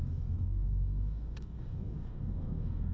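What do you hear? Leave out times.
Porsche 718 Boxster S's turbocharged flat-four engine and road noise while driving, a continuous low rumble.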